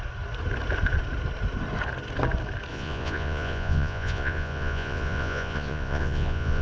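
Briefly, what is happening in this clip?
Wind buffeting the camera microphone while moving down a gravel road, with a low rumble from the ride. A steady high whine runs underneath, with a few faint clicks.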